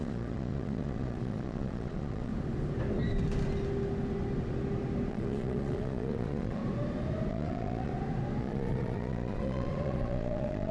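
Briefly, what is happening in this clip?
Seoul Metro Line 4 subway train accelerating: a steady rumble with the traction motors' whine rising slowly in several tones as it picks up speed.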